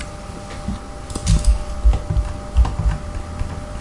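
Computer desk sounds: faint clicks and a few low thumps, then one sharp mouse click near the end.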